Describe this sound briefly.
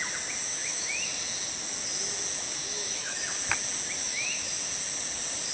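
Forest ambience: a steady, high-pitched insect chorus of cicadas or crickets, with scattered short rising bird chirps.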